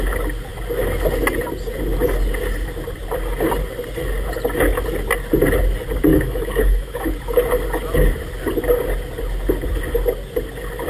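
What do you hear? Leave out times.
Choppy river water slapping and splashing against a small inflatable boat's hull, with wind rumbling unevenly on the microphone.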